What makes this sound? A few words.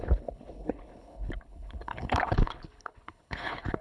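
water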